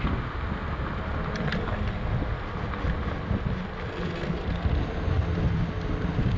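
Wind buffeting the microphone outdoors: a steady, uneven low rumble, with a few faint clicks scattered through it.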